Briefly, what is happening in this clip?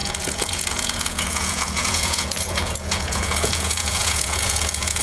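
Water with tempering spices bubbling in a small steel pot over a wood fire, the burning wood crackling, while the sugar dissolves.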